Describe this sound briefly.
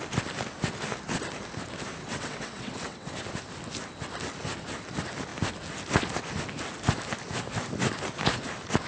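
Footsteps of someone walking on a city pavement, with irregular knocks of a handheld camera, over steady street noise and snatches of voices.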